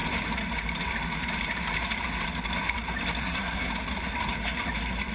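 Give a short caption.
Loud, steady in-car noise of a Chenowth off-road racing buggy at speed: its Nissan VQ35 3.5-litre V6 running hard, with drivetrain, chassis and tyre noise over rough dirt.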